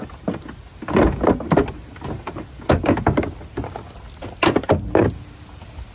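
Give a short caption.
Plastic inner fender liner of a 2018 Ram 2500 being pulled and flexed out of the front wheel well by hand, giving a string of irregular knocks and crackles.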